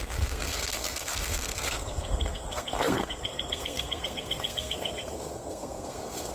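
Backpack and clothing rustling as a hiker adjusts the pack's hip belt, with a dull thump about three seconds in. Over it, a bird gives a trill of evenly spaced high notes at one steady pitch, about seven a second, lasting about three seconds.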